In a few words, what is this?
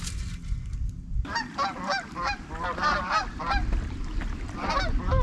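geese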